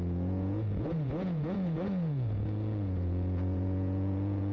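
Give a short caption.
Suzuki Hayabusa's inline-four engine, loud, under way: its note dips and picks up again several times.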